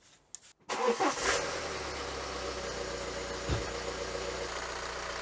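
Diesel car engine with solenoid injectors idling steadily, cutting in abruptly just over half a second in after a faint click. A single low thump about three and a half seconds in.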